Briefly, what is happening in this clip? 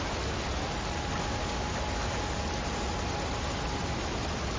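Waterfall pouring: a steady, even rush of falling water.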